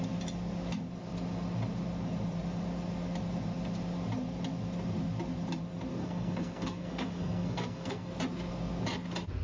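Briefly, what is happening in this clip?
Diesel engine of a Volvo semi truck idling steadily beside a hopper-bottom trailer, with a string of sharp metallic clicks and rattles as the hopper gate is cranked open by hand.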